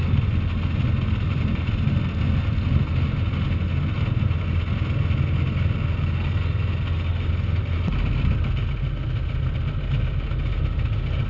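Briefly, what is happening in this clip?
Microlight airplane's piston engine and propeller running steadily at taxi power, heard from inside the cockpit canopy.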